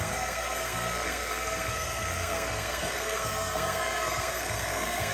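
Heat gun running, blowing hot air over wet acrylic paint: a steady rush of air with a faint even whine.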